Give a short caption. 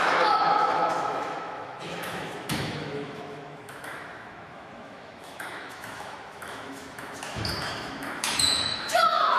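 Table tennis ball clicking on the table and bats.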